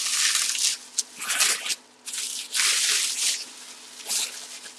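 Bubble wrap crinkling and rustling as it is pulled and unwrapped from around a full-size football helmet, in several irregular bursts.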